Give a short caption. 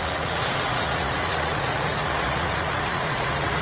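Diesel engine of a standing KiHa 110 series railcar idling steadily.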